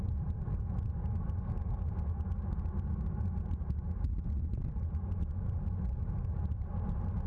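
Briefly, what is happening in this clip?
Steady wind rumble on the microphone of a camera riding on a racing bicycle at speed, with road and tyre noise underneath.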